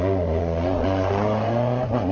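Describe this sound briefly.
Kawasaki Z900RS inline-four motorcycle engine pulling under throttle, its pitch climbing steadily as the bike accelerates.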